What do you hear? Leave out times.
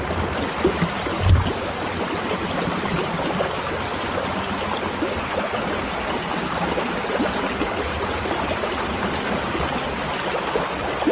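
Shallow creek water running steadily over a rocky bed.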